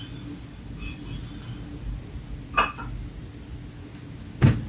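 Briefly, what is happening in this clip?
Plastic weight containers being stacked by hand onto a hanging model-crane load. Faint rustling.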